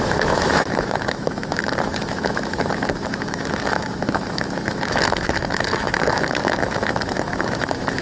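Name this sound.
rain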